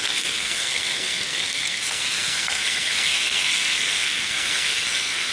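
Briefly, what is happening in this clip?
Lamb cutlets sizzling as they fry, a steady hiss.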